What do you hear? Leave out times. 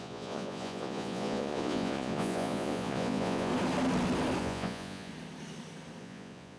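Uerdingen VT 98 diesel railbus approaching, passing close by and pulling away.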